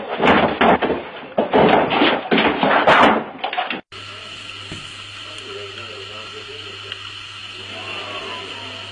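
A dog scrabbling and thrashing in a hard plastic dog bed: a rapid, loud run of knocks, thumps and scuffles for about four seconds. It then gives way suddenly to a steady hiss with a low hum.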